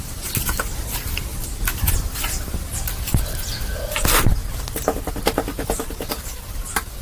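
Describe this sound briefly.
A trowel scooping and slapping wet cement mortar from a plastic basin into a plastic pot mould, giving scattered scrapes and clicks.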